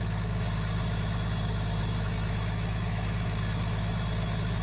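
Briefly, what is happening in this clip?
Straight-piped, aftermarket-turbocharged diesel engine of an International Harvester 1420 combine idling steadily, heard right at its open exhaust stack, with a thin steady whine above the deep exhaust note.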